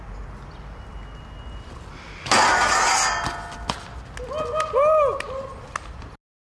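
A BMX bike lands hard on concrete below a stair set, a loud clattering impact with a little metallic ringing about two and a half seconds in. A person's voice gives a short shout about two seconds later. Near the end the sound cuts out for a moment at an edit.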